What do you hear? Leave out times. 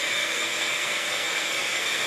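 Festool Kapex sliding miter saw crosscutting a board.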